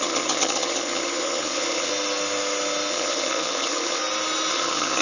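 Electric hand mixer running at a steady pitch, its beaters whisking egg whites in a steel bowl until they are frothy like whipped cream.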